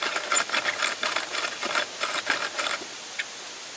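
Old hand-cranked geared hand drill boring into a wooden stake: a fast clicking rattle of the gears and the bit cutting wood, stopping about three seconds in as the hole is made. Its spindle is slightly bent, so the bit wobbles as it turns.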